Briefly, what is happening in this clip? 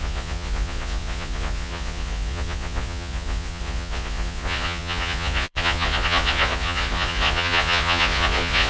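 Steady hiss and low hum of an old film soundtrack.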